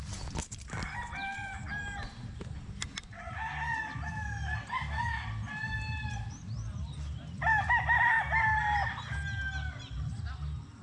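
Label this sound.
rooster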